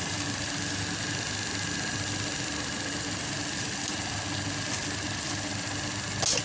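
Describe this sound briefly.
A steady mechanical hum with a constant low tone, broken by three short sharp clicks.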